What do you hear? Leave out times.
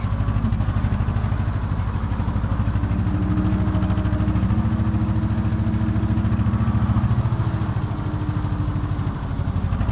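Small tractor engine running steadily under load while pulling a ridging plough.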